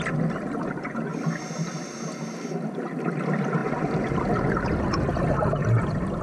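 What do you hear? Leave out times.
Scuba breathing through a regulator, heard underwater on an action camera's microphone.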